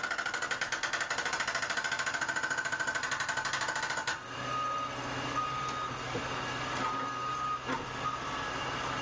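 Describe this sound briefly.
Hydraulic breaker on a skid steer loader hammering through an old asphalt-over-concrete driveway in two long bursts of rapid blows.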